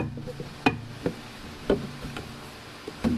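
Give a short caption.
Plywood heat-shield panel with steel angle brackets being worked into the footwell beside the pedals of a Kubota L3901 tractor: about ten uneven knocks and clatters as wood and metal bump against the tractor's frame.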